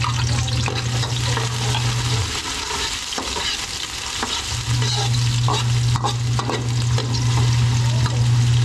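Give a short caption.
Chopped garlic and onion sizzling and crackling in hot oil in a wok, with a metal ladle scraping and stirring against the pan.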